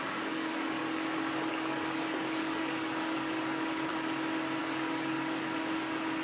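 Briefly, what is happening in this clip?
Doosan DX225LC excavator's engine and hydraulic pump running under load, a steady hydraulic whine, as the SW1100 Super Wedge hydraulic rock splitter is pressed into the rock.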